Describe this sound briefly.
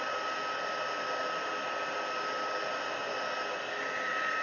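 Scattered light clicks and taps of handling.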